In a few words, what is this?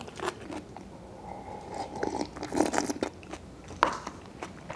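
eating noodles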